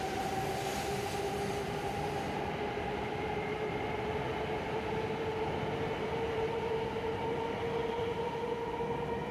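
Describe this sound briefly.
W7 series Shinkansen trainset pulling out and accelerating alongside the platform: a steady rush of wheel and running noise, with a traction-motor whine rising in pitch as it gathers speed.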